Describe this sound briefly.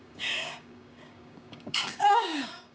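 A woman sneezing repeatedly: about five sharp bursts.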